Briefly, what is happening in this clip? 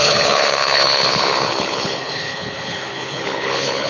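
Align T-Rex 700N nitro RC helicopter's two-stroke glow engine and rotor running hard in flight.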